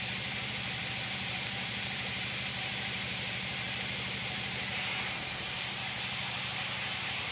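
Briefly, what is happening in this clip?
Large band sawmill running steadily, its blade sawing through a log of old coconut wood, with a steady low hum from the drive.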